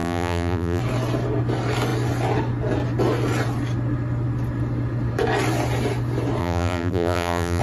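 A long spoon stirring and scraping through thick carrot kheer against the bottom of a large aluminium pot, in an irregular rubbing rhythm over a steady low hum. It is stirred continuously so the thickening milk does not stick and catch on the bottom.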